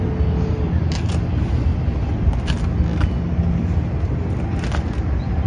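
Low, steady rumble of an idling fire engine, with a few faint clicks scattered through it.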